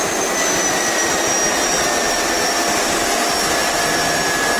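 Quest Kodiak 100's PT6A turboprop engine running at low power while the plane taxis: a steady rushing hiss of propeller and turbine, with a high turbine whine that slowly falls in pitch.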